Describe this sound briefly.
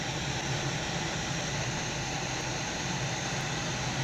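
Steady rush of air around and into the cockpit of a Duo Discus glider in gliding flight, with no engine.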